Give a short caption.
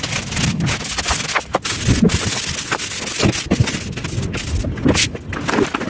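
Straw broom sweeping a tiled floor: repeated scratchy strokes of the bristles.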